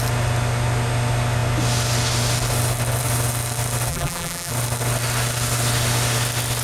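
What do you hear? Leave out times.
Handheld laser rust cleaner working on a steel chisel blade: a steady low hum, with a hiss from the rust being blasted off that grows and fades in stretches as the beam scans the metal.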